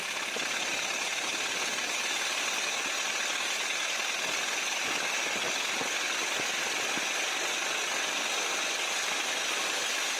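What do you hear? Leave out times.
1926 Ford Model T Speedster running along at an easy cruising speed, heard from its open cockpit over a steady rush of wind and tyres on the wet road.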